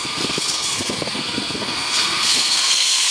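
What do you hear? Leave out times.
Electric RC car's motor whining.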